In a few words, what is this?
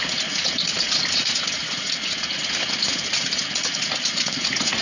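frying sizzle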